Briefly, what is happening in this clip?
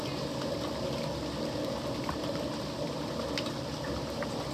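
Steady hum of a running motor, with a few faint short clicks.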